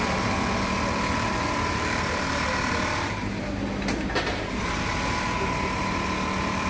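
Industrial sewing machines running with a steady mechanical whine. The whine drops out for about a second and a half just past halfway, with two sharp clicks in the gap, then comes back.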